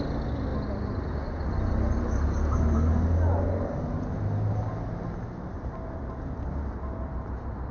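Outdoor street sound: a motor vehicle's engine running, its low rumble swelling a couple of seconds in and easing off after the middle, with people talking indistinctly in the background.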